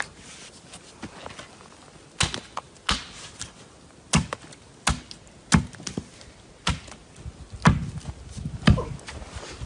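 Axe chopping a wooden pole on a log chopping block: about eight sharp strikes, roughly one a second, beginning a couple of seconds in, the first two the loudest.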